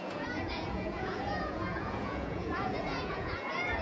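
Many children's voices talking over one another in a steady babble.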